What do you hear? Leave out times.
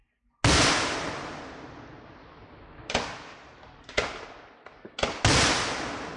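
Aerial firework shells bursting, about a dozen sharp booms, each trailing off in a long rolling echo.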